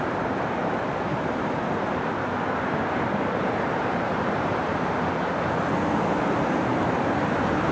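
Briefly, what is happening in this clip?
Steady traffic noise from a busy highway, with tyres hissing on wet pavement.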